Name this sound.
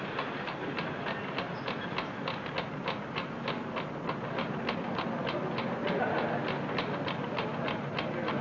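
factory machinery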